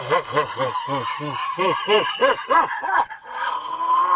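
A man's laugh, a quick run of short 'ha' syllables about three to four a second, then one long held note near the end.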